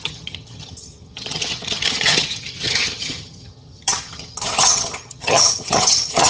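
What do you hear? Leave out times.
Newspaper rustling as sugar is shaken from it onto cut fruit in a steel bowl.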